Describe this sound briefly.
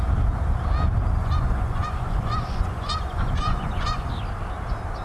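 A golf club striking the ball on a long fairway shot.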